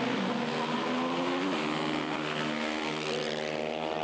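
Several racing quad bike (ATV) engines running together in a steady, overlapping drone, their pitch shifting as the riders work the throttles.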